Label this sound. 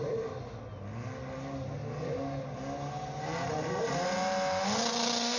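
drag car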